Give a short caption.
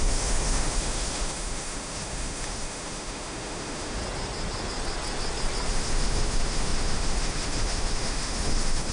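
Outdoor pond-side ambience: a steady hiss that swells and fades.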